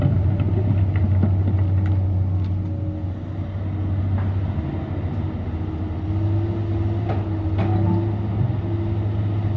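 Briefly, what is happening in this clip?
Komatsu PC200 hydraulic excavator working: its diesel engine drones steadily under load, with a hydraulic whine that swells and fades as the arm and bucket move. Scattered short knocks and clanks of the bucket and rock come through several times.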